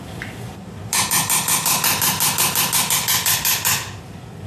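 Surgical mallet tapping an instrument in quick, even strokes, about six ringing metallic strikes a second for roughly three seconds, starting about a second in.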